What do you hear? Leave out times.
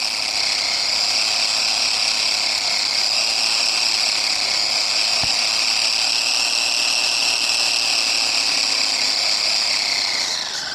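RC car's motor and gears whining as it drives, over a hiss of tyres on asphalt.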